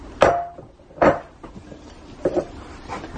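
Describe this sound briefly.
Hard soapmaking utensils knocking on the countertop or mold.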